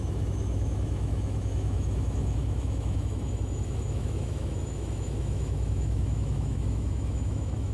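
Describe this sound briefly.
Large unsilenced motor torpedo boat engines running hard at speed, a heavy low rumble under a high turbocharger whine.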